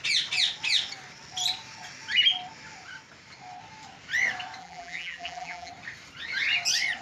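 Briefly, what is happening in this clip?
Caged cockatiels and other aviary birds chirping and squawking throughout, many calls overlapping, with short lower notes repeating underneath.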